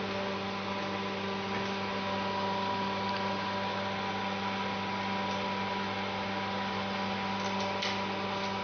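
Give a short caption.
Steady machine hum.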